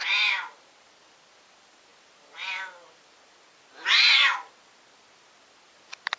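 Siamese cat meowing three times, each call about half a second long and a couple of seconds apart, the third the loudest; the uploader takes it for a cat calling in heat. A few short clicks near the end.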